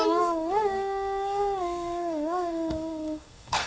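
A young girl singing one long, wavering held note that slides down in pitch and trails off about three seconds in.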